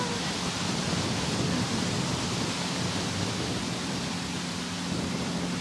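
Steady, loud rushing noise, with no rise or fall. A faint low hum joins about four seconds in.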